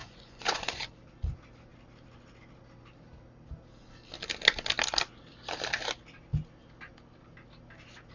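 A deck of large oracle cards being shuffled by hand in four short bursts of rapid flicking, two near the start and two a little past the middle. Two low thumps come in the pauses, about a second in and about six seconds in.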